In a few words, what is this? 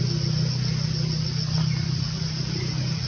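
insects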